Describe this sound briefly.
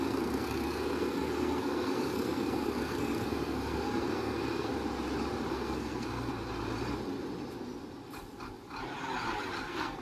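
Heavy diesel construction machinery running steadily under load.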